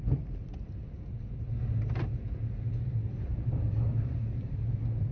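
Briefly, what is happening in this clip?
Car engine running at low speed with a steady low hum, with three short knocks or clicks along the way.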